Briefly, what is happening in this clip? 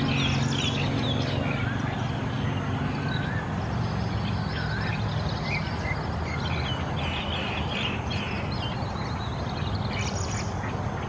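Birds chirping and trilling on and off, over a steady low rumble and a faint, steady high-pitched tone.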